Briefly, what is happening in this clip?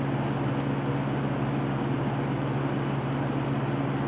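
1994 Air King by Lasko 9733 20-inch box fan running, a steady motor hum over a rush of air.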